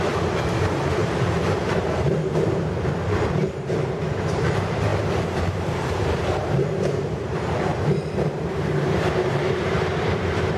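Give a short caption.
Autorack freight cars rolling past: a loud, steady rumble of steel wheels on the rails, with scattered sharp clicks as the wheels cross rail joints.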